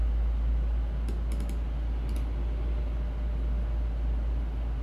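Steady low hum with a few faint, short clicks from computer input at the start and between about one and two and a half seconds in.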